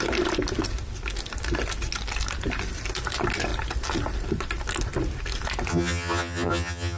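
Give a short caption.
Silicone spatula stirring wine and bentonite clay in a metal bucket: faint sloshing and splashing of the liquid, with scattered small clicks and knocks as the spatula touches the bucket.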